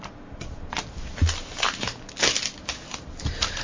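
Soft, scattered crinkling and rustling of a foil trading-card pack wrapper being handled in the hands, growing busier near the end, along with the light slide and click of cards being moved.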